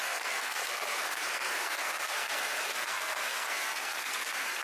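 Audience applauding steadily in response to a joke's punchline.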